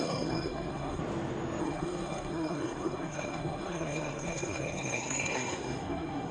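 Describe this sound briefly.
A KiHa 120 diesel railcar running on the rails, heard from inside the car as a steady rumble.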